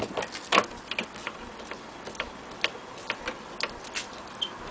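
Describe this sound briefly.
Scattered metal clicks and clinks from the parts of an HMV portable gramophone being handled, including the chrome soundbox and the winding crank.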